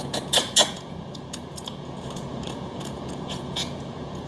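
Eating sounds from seasoned raw red crab being chewed and sucked from the shell: a scattered run of short wet clicks and smacks, two sharper ones about half a second in, over a steady low hum.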